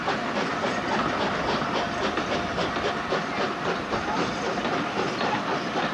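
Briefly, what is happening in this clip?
Steam locomotive pulling away with a train of coaches.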